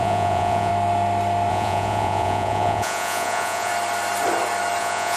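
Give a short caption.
A steady hum with a constant high tone running through it.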